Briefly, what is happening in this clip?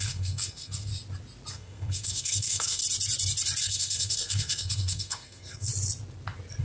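Felt-tip marker scratching across paper in rapid back-and-forth colouring strokes, faint and coming in bouts.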